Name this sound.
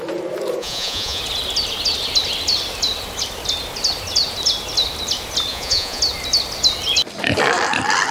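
pig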